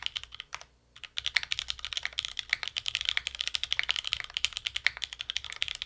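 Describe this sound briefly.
Continuous typing on a Ji-Eun 60% custom mechanical keyboard with lubed, retooled Cherry MX Red linear switches, an aluminium plate, gummy O-ring mount and GMK keycaps: a dense, crisp patter of keystrokes.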